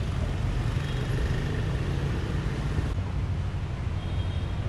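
Steady road and traffic noise heard from the open top deck of a moving double-decker bus: a continuous low rumble of the bus and passing cars and motorbikes.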